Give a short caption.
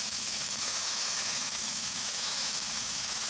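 Beef steak searing in a hot pan: a steady sizzle with occasional sharp spits and crackles.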